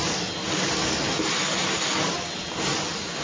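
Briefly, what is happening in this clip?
Henry vacuum cleaner running with its metal wand in a pile of sawdust: a steady rushing hiss of suction, with many sharp little clicks and rattles as wood shavings are drawn up the tube.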